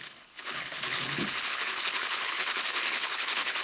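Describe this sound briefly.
A large paper drink cup rubbed and scratched right against the microphone, giving a loud, rasping rubbing noise.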